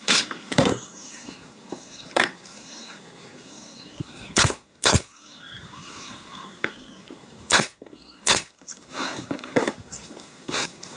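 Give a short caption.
Brad nailer driving nails into pine frame joints: about ten sharp, irregularly spaced shots.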